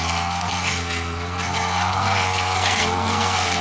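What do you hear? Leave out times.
Backpack brush cutter engine running at high speed while cutting grass and undergrowth, its pitch dipping and recovering over and over as the blade bites into the growth.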